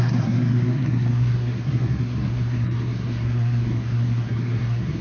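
A low, steady mechanical hum with an engine-like rumble that slowly fades.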